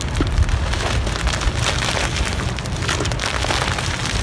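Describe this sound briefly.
Shipping envelope crinkling and tearing as it is pulled open by hand, in irregular crackles.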